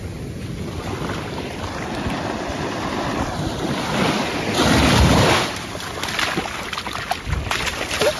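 Ocean surf washing onto a sandy beach, with wind on the microphone; a wave breaks and washes in about four and a half seconds in. A short squeak near the end.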